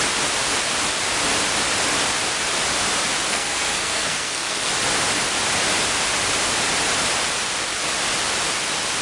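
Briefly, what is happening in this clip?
Steady static hiss from an analog FPV video link's audio channel, with a faint low hum showing through at times.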